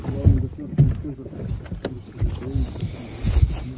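Footsteps of someone walking over dry forest ground and grass, an uneven thump every half second to a second with the rustle of dry grass and needles underfoot.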